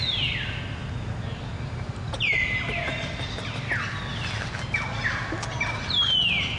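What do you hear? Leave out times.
Birds calling: many short whistled calls, each sliding down in pitch, repeated and overlapping, over a low steady rumble.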